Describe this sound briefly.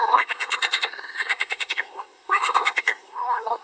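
A chorus of green pond frogs calling.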